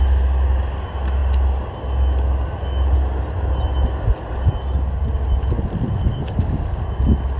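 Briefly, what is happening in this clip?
Wind buffeting the microphone on an open court, a steady low rumble.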